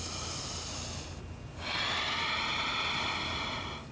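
A woman's audible breathing held in a yoga pose: two long breaths, one at the start and the next about two seconds in.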